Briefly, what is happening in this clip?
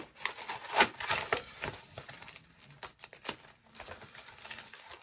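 Crinkly plastic packaging of a trading-card three-pack being torn open and handled.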